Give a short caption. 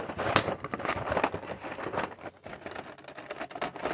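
Action-figure packaging being worked open by hand: the clear plastic window and cardboard box crinkling and crackling in a busy run of small snaps and rustles.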